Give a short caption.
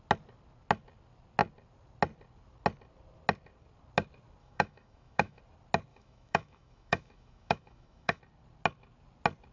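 Dawson Raider 5 fixed-blade knife chopping a 3-inch mesquite branch.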